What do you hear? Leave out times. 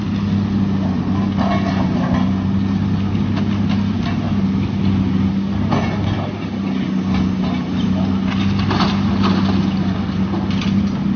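High-reach demolition excavator's diesel engine running steadily.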